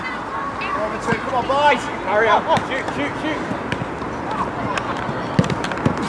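Players' shouts across an outdoor football pitch. About five and a half seconds in comes a single sharp thud of a football being kicked.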